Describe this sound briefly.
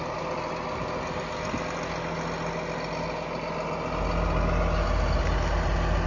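John Deere 4955 tractor's six-cylinder diesel engine running steadily.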